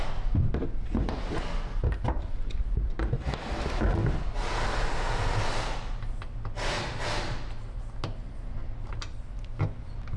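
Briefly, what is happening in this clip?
Hands handling and seating the plastic engine cover and trim on a Chevy 5.3 V8: a series of rubbing and scraping sounds with scattered clicks and knocks.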